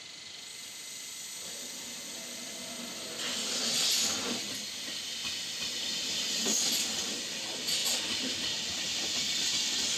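Deutsche Bahn Intercity train, led by its cab control car, rolling in alongside the platform. The running noise grows louder as it nears, with sharp clacks of the wheels over rail joints and points, the loudest about three and a half and six and a half seconds in.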